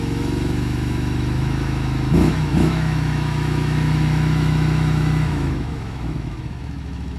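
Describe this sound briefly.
Engine of a tracked stand-on mini skid steer loader running as it is driven and its bucket worked, the note shifting up and down as the load changes.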